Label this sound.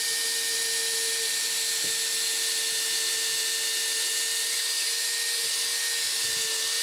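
drill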